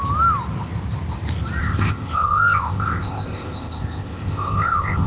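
Asian koel calling faintly: a clear whistled note that rises and then drops away, repeated three times about two seconds apart.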